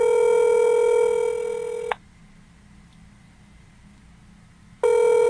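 Telephone ringback tone on a call: one steady buzzy ring about two seconds long, then a second ring about four and a half seconds in that lasts under a second. The call is ringing through to voicemail.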